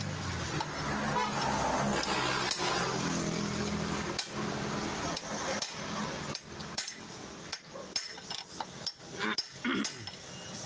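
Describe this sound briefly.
Hammer blows on a long steel pipe used as a drift, driving a rear wheel bearing into the hub of a Bajaj RE three-wheeler.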